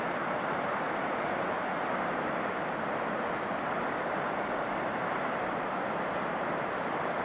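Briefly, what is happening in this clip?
Steady roar of a waterfall, Lower Ebor Falls plunging into its pool: an even rushing noise that holds the same level throughout. Faint high chirps come through now and then.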